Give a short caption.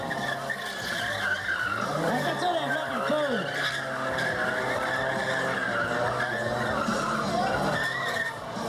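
Engine of a first-generation Mazda MX-5 Miata revving hard, its pitch rising and falling over and over while the car drifts in circles. The tyres skid and squeal on the wet pad.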